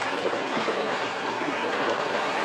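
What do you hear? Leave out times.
Fast river water rushing over rocks, a steady wash, with splashing as a dog wades and lunges through the current.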